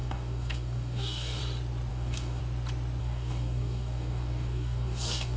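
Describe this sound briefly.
A person eating spicy instant noodles (Buldak spicy chicken ramen).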